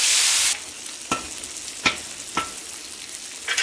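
Meat frying in oil in a kazan, sizzling loudly for the first moment and then more quietly while it is turned over with a utensil. Several sharp scrapes and knocks of the utensil against the kazan come through the sizzle.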